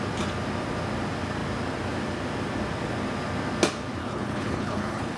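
A steady mechanical hum runs under small clicks from hands working at the hub of an aircraft wheel half. One sharp click about three and a half seconds in is the loudest sound.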